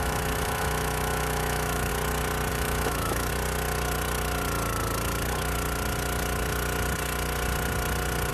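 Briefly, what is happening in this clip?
Countyline 25-ton log splitter's small gas engine running steadily.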